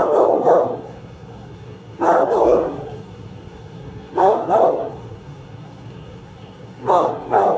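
Dog barking in short bursts of two or three barks, four bursts a couple of seconds apart.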